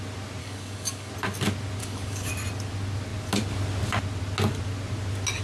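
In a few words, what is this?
food preparation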